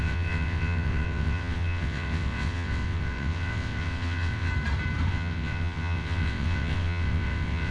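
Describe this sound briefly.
Freight train's covered hopper cars rolling past at a grade crossing: a steady heavy rumble of wheels on rail, with steady high ringing tones over it.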